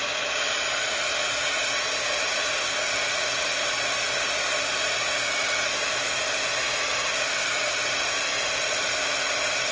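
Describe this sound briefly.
Handheld craft heat tool running, blowing a steady rush of hot air to dry wet inkjet ink.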